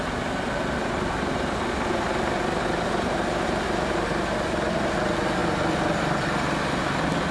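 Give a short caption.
Tractor-mounted rotary snow blower running steadily, its engine and spinning impeller throwing snow, with a thin steady whine over the machine noise.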